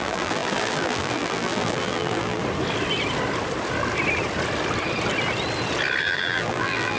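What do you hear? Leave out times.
Small waves washing over a rocky shoreline.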